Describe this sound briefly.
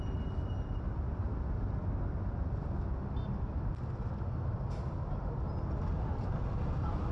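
Busy street-market ambience.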